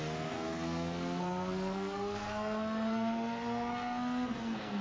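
Turbocharged Honda D16 1.6-litre four-cylinder in a Civic making a full-throttle pull on a chassis dyno. Its pitch climbs steadily under boost, then falls away near the end as the throttle is closed.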